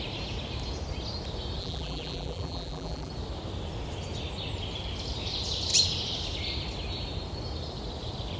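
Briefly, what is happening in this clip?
Woodland ambience: birds singing in repeated short phrases over a steady low background noise.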